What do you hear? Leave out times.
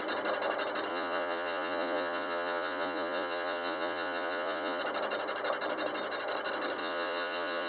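Metal lathe running while a heavy-duty boring bar cuts inside the bore of a small moped cylinder, a steady, even machining sound, mostly high-pitched.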